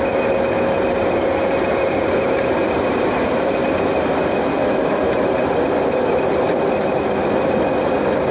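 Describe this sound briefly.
English Electric Class 20 diesel locomotives running close by in a yard as one moves slowly past: a steady engine drone with a constant high whine over it.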